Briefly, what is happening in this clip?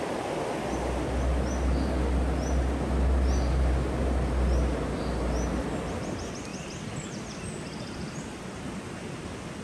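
Shallow river flowing over stones, a steady rush of water.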